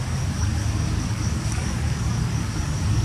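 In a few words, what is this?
monkey splashing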